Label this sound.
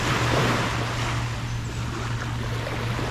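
waves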